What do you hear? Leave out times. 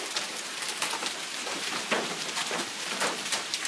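Hail falling on a lawn: a steady dense hiss with frequent sharp ticks of small hailstones striking.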